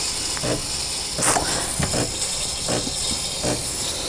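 Breville Barista Touch steam wand hissing steadily as it automatically froths milk in the pitcher, with one sharp click about one and a half seconds in.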